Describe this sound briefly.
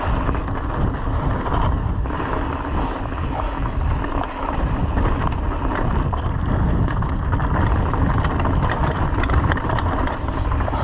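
Mountain bike riding down a rocky dirt trail: tyres running over loose stones and the bike rattling, over a steady low rumble.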